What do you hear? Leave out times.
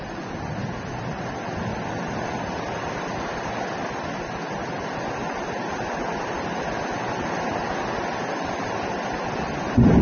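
Thunder.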